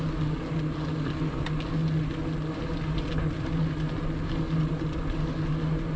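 Bicycle riding noise while pedalling along a flat trail: steady tyre rumble and wind on the microphone, with a low, slightly pulsing hum and a few faint ticks.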